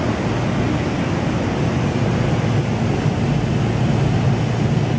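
Steady, loud rush of heavy rain heard from inside a tram car, over a low rumble from the tram.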